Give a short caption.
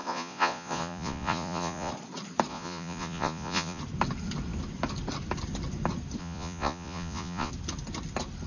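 Pestle striking and grinding in a small stone mortar.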